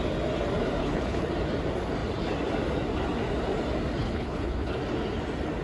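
New York City subway train rolling into an underground station: a loud, steady rumble and rattle of steel wheels on the rails.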